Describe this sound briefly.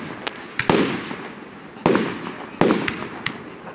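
Aerial firework shells bursting.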